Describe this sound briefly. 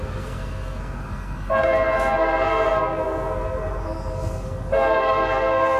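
CSX diesel locomotive's air horn sounding long blasts for a grade crossing, each a chord of several tones.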